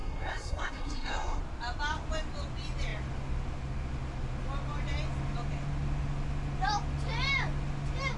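Steady low road and engine rumble inside a motorhome cab cruising on a highway, with a steady hum joining about two and a half seconds in. High-pitched voices sound over it, with a rising-and-falling call near the end.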